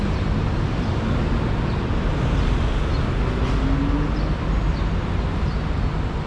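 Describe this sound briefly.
Steady city road traffic: cars, vans and buses passing on a busy street, a continuous wash of noise with a deep rumble.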